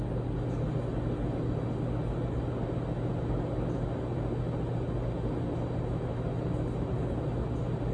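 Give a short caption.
A 52-inch Hunter Original ceiling fan with a PSC oil-bath motor, running with four blades fitted: a steady rush of air with a constant low hum.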